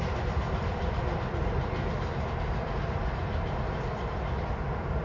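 Keikyu electric train at the station platform: a steady low rumble, with one sharp click about four and a half seconds in.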